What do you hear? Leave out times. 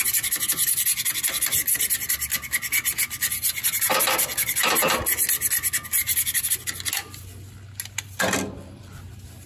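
Quick back-and-forth scraping of the steel knife seat on a Vermeer BC1500 chipper drum with a hand scraper, cleaning off sap and grime. It comes in long runs of rapid strokes broken by a few sharp knocks.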